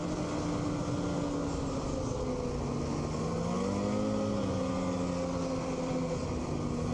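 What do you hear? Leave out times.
Two-stroke snowmobile engine running under way, a steady drone whose pitch rises and falls with the throttle.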